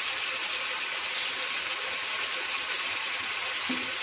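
Chicken and vegetables sizzling steadily in a hot iron wok, with tomato ketchup just poured in.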